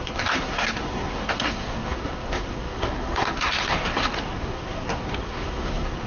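Split firewood log being shoved into a wood fire, wood knocking and scraping in clusters of sharp clicks: near the start, about half a second in, and again around three and a half seconds in.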